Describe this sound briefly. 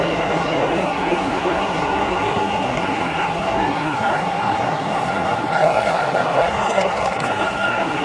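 Dubai Metro train running, heard from inside the front car: a steady rumble of the train on the track with a motor whine.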